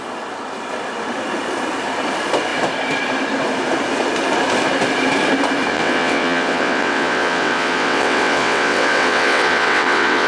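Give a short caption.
ČD class 471 CityElefant double-deck electric multiple unit running past close by, with wheels on the rails and a steady electric whine from its traction equipment.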